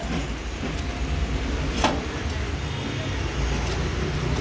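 Two sharp knocks about two seconds apart as a jack stand is set under an e-rickshaw to lift its other rear wheel, over a steady hum of street traffic.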